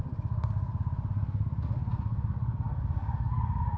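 A small engine running steadily, with a rapid low pulsing and a faint wavering whine above it. A few faint clicks stand out over it.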